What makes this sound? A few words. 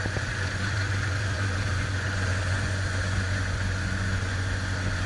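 motorcycle engine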